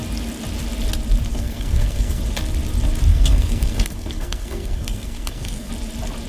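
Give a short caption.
Shrimp frying in olive oil in a cast-iron skillet over charcoal: a steady sizzle with scattered crackling pops.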